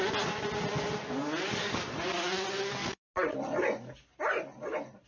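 A loud, noisy stretch with a steady pitched tone in it cuts off suddenly about three seconds in. A dog then gives several short barks, each bending in pitch.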